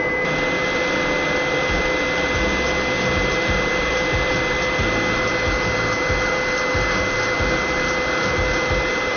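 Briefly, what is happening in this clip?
Hot-air rework gun blowing steadily onto a USB-C power-delivery controller chip on a laptop motherboard to melt its solder.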